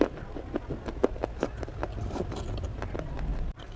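Close-miked crunching of a slate clay bar being bitten and chewed: a quick, irregular run of sharp cracks and crunches, broken by a brief cut just before the end.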